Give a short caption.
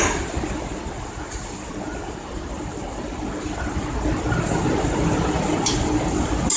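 Irregular sharp metallic clicks and clinks as a metal toe ring is handled and fitted on a man's toe.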